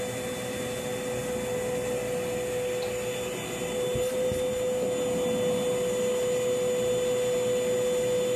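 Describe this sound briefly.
Vacuum cleaner motor running with a steady whine.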